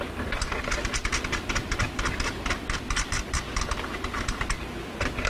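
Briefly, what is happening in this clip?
Many small, irregular clicks and taps of a screwdriver and wire ends working at the screw terminal block of a hot tub's control box, as the heater cables are loosened and pulled free.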